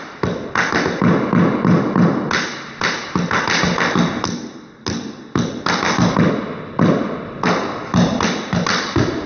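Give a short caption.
Tap shoes striking a wooden floor in an unaccompanied improvised tap dance.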